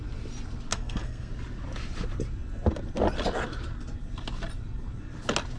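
Handling noise of a plastic game case being slid back onto a shelf: a few sharp clicks and a brief rattle about two and a half seconds in, over a low steady hum.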